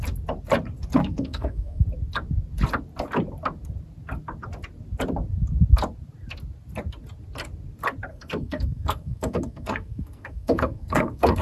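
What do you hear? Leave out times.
Small wavelets lapping and slapping against the wooden hull of a small sailing skiff, an irregular run of light clicks and knocks over a low, steady rumble.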